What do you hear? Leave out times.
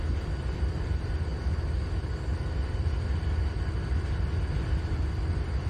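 Diesel-electric freight locomotives running in a rail yard: a steady deep engine rumble with a faint constant hum above it.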